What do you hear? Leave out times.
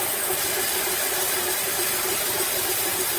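Large horizontal band sawmill running and cutting lengthwise through a big log. The blade and its electric drive make a steady, hissing mechanical whir.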